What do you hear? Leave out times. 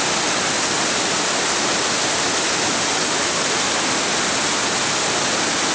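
Whitewater river rapids rushing steadily.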